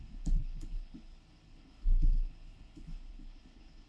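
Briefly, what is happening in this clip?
Scattered, irregular clicks of a computer keyboard and mouse as a long string of hex zeros is entered and selected.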